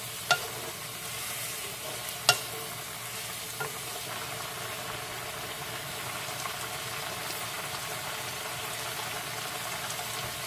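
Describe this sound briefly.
Home stovetop cooking: scallops boiling in a foaming pan of water.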